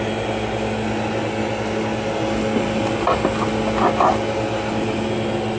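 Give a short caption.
Steady machine hum with a few faint steady tones.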